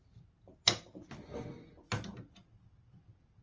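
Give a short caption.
Sharp clicks and taps from handling the motherboard's CPU socket by hand and with a screwdriver: about seven separate clicks, irregularly spaced.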